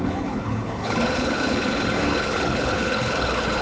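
Electric balloon inflator switching on about a second in and running with a steady motor hum, blowing air into a clear bubble balloon.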